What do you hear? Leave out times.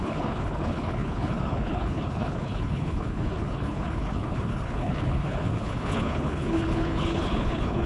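Steady low rumble of outdoor street ambience: distant traffic.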